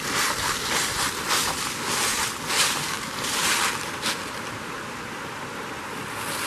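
Footsteps crunching through dry fallen leaves over the steady rush of a brook flowing over rocks. The steps stop about four and a half seconds in, leaving the water's rush on its own, and start again near the end.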